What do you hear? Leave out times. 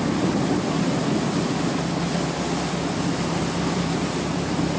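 A patrol gunboat under way at sea: the steady low drone of its engines, mixed with wind buffeting the microphone and water rushing past the hull.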